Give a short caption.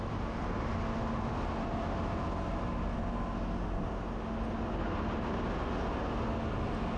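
Steady industrial rumble with a faint constant hum, with wind buffeting the microphone.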